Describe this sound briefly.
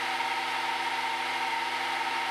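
Machine spindle running steadily while drilling the ports of a muzzle brake under flood coolant: an even hum with several held tones that does not change.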